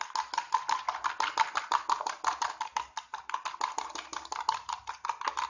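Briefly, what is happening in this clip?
Metal fork beating eggs in a plastic jug: a rapid, steady clicking of the tines against the jug.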